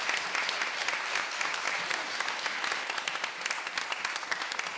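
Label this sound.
applause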